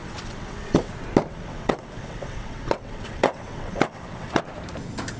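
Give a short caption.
Building-site knocking.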